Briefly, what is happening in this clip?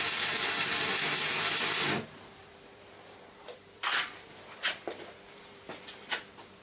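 Electric arc welding.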